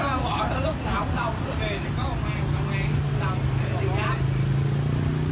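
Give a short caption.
Street traffic.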